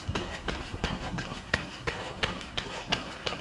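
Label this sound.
footsteps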